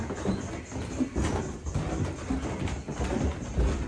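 Footsteps of a few people walking through a narrow corridor: irregular dull thuds with a few sharper knocks, over clothing rustle and camera handling noise.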